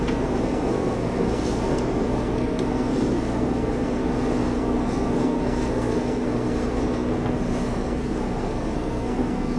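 JR Central KiHa 25 diesel railcar's underfloor engine running with a steady hum, heard from inside the passenger cabin as the railcar creeps along the platform on arrival.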